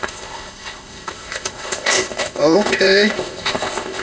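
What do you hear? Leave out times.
Cardboard mailer and the plastic-bagged, board-backed comic inside being handled: rustling and scraping with scattered sharp knocks and clicks.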